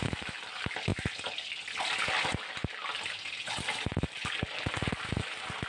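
Hot mustard oil sizzling in a kadhai as peeled boiled eggs are dropped in to fry, with a steady hiss and frequent sharp pops and crackles of spattering oil.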